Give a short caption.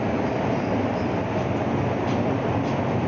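Steady, loud machinery rumble and hum filling the enclosed steel vehicle deck of a roll-on/roll-off ferry, with a few faint taps over it.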